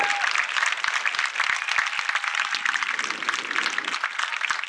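Crowd applauding after a marching band's show: dense, steady clapping, with a single held tone that cuts off about half a second in.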